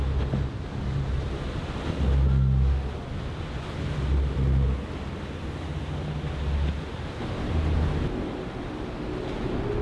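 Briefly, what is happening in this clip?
Rough inlet water churning and boat wakes splashing as motor yachts run through under power.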